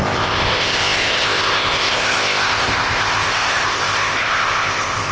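Steam locomotive LNER A3 Pacific 4472 Flying Scotsman starting away with its train, giving a loud, steady hiss of escaping steam over a low hum. The sound eases a little near the end.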